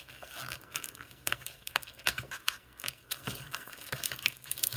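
Clear plastic coin packaging being torn open by hand, crinkling and crackling in irregular bursts.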